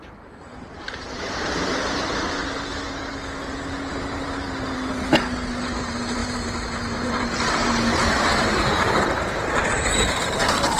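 The 12-blade 70 mm electric ducted fan of an RC jet rushing as the jet comes in to land, growing louder toward the end, with a single sharp click about halfway through.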